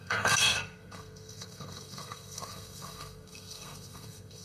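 A loud metallic clink against a steel bowl about half a second in, ringing briefly, then a hand rubbing and mixing a spice paste in the bowl with a faint, scratchy swishing.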